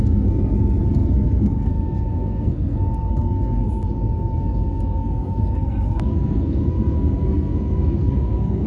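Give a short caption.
Airliner cabin noise in flight.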